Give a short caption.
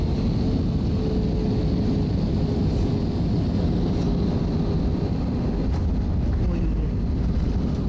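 Cabin noise of an Airbus A320 airliner near landing: a steady, loud, deep rumble of engines and rushing air, with a steady hum over it.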